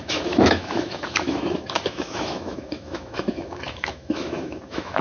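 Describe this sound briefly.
A person chewing a mouthful of rice and roti with curry close to the microphone.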